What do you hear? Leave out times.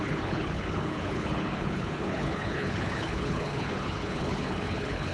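Veneer drying line and peeling machinery running: a steady, dense machine noise without distinct knocks, with faint hum tones coming and going.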